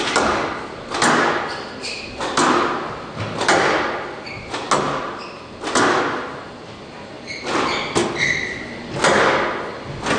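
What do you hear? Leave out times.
Squash ball struck hard in a long rally.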